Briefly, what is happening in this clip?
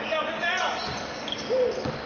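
A basketball game on a hardwood gym court: balls bouncing and short sharp knocks of play, under indistinct voices of players and onlookers calling out, echoing in the large hall.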